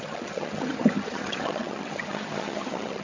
Sea (lapping)
Field-recording, Lapping, Sea, Waves